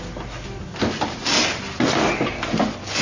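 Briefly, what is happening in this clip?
A car's plastic front bumper cover being handled and pulled away from the car: scraping and rustling with a string of irregular knocks and clatters.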